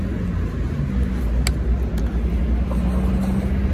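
Xiaomi Mi 1S electric scooter rolling slowly over paving stones: a steady low rumble with a faint hum, and two light clicks about halfway through.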